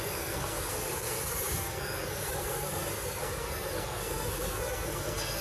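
Steady low machine hum and background noise around a running wide-format dye-sublimation printer, with no distinct strokes or rhythm.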